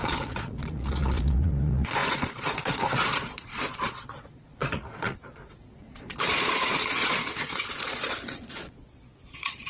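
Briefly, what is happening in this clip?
Unboxing packaging and accessories being handled.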